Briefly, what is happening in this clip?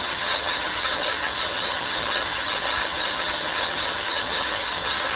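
Lego vibrating-lever engine with opposed double-acting pistons running fast on suction from a vacuum cleaner hose: a loud, steady rush of drawn air and motor noise, running smoothly with no knock.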